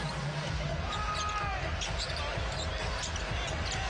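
Basketball dribbled on a hardwood arena floor, with sneakers squeaking, once falling right at the start and once held for about half a second a second in, over a steady crowd murmur.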